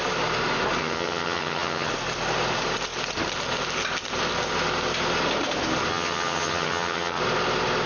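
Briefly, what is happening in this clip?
Small rear-loading garbage compactor truck running steadily, its engine and hydraulics humming, while plastic garbage bags are tossed into the rear hopper, landing with occasional knocks.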